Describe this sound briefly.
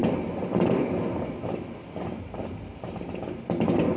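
Distant fireworks shells bursting.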